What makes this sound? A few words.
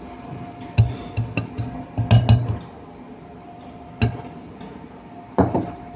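sieve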